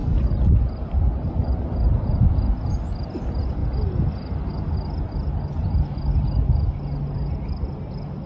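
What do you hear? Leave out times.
Outdoor ambience of low, gusty rumbling from wind and rushing water.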